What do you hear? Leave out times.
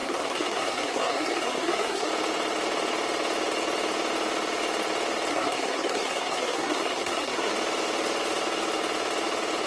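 Super 8 film projector running, its film transport making a steady mechanical rattle.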